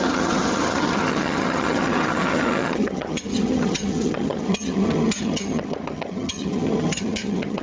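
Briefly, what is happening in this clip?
Cooking on a steel flat-top griddle.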